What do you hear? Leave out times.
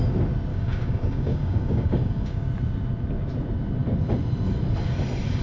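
Passenger train running, heard from inside the carriage.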